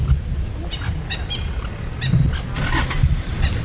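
Birds giving short, repeated calls in small clusters, over a steady low rumble.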